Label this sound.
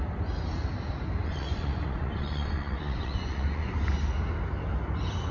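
bird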